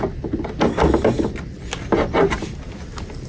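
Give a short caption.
Plastic body shell of an RC rally car being handled and fitted onto its chassis: irregular clicks, knocks and rustling of plastic against plastic.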